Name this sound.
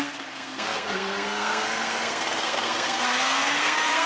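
ATV engine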